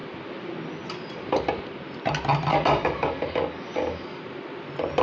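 Clinks and knocks of an aluminium idli plate and a steel bowl as steamed rice flour is tipped out of its cloth into the bowl, a handful of light metal knocks, most of them clustered about two and a half seconds in, and a few more near the end.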